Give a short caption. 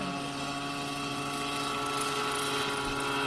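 Large radio-controlled scale model Bell 47G helicopter in flight, a steady whine of motor and rotors made of several pitched tones together.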